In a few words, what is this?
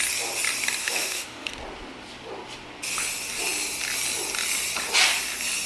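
spray paint can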